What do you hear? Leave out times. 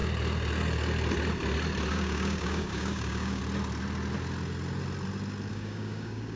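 Diesel tractor engines of a Sonalika DI 42 RX and a Mahindra Yuvo 475 DI running steadily as they pull loaded trolleys.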